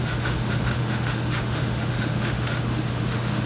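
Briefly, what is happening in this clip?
A plastic fine-tooth comb scratching across short, coarse hair and a scalp full of dandruff flakes.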